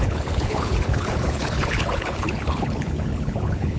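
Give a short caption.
Waterside ambience: water lapping and wind buffeting the microphone.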